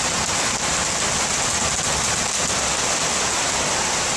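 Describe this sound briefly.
Heavy rain falling steadily, a dense even hiss, with scattered sharper taps of drops landing close by.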